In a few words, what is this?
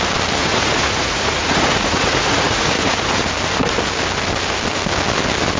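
hiss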